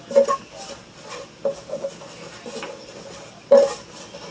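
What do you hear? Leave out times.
Fingers working dough inside a bread machine's metal baking pan: irregular soft knocks and clicks as the hand bumps the pan and kneading paddle, with no motor running.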